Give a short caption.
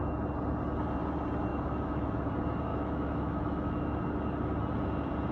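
Large boring machine running steadily, its spindle-mounted cutter with APKT carbide inserts machining the bore of a thick steel sleeve under flowing coolant. It gives a continuous machine hum with a constant low tone.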